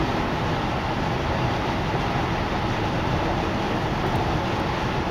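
Steady road and wind noise inside the cabin of a car moving at freeway speed.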